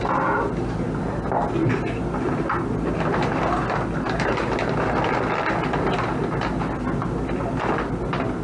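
Irregular clicks, taps and rustling from the plastic parts and packaging of a ring light and its small tripod being handled, with one sharper knock about one and a half seconds in.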